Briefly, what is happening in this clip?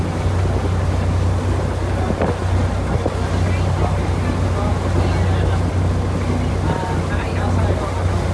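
Small wooden motor boat's engine running with a steady low drone as it travels, with water and wind noise on the microphone.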